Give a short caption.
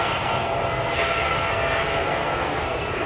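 Boeing 787 jet engines running with a loud rumble.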